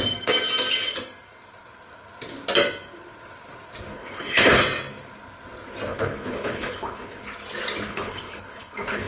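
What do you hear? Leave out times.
Dishes, pots and cutlery clattering and knocking in a stainless steel sink while being washed up.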